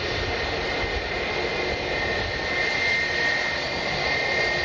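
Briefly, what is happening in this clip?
Jet airliner's turbofan engines running.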